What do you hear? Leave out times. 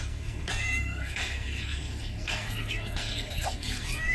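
Domestic cat meowing several times in short, gliding calls.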